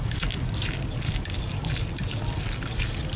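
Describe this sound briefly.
Pot of liquid simmering: irregular small bubbling pops and drips over a low steady hum.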